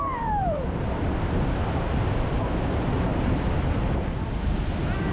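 Loud, steady rush of water with wind buffeting the microphone. A few voices cut through it at the very start and again near the end.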